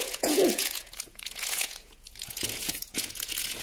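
Plastic snack wrapper crinkling, loudest in the first second, then fainter scattered rustles.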